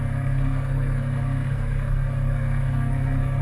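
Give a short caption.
Suzuki GSR750's inline-four engine running at a steady cruise while the motorcycle rides along, its note holding fairly level throughout, with a constant rush of road noise.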